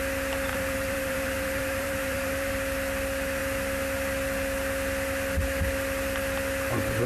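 Steady electrical hum from the recording chain: two held tones over a faint hiss. Two brief low thumps come about five and a half seconds in, and a short voice sound just before the end.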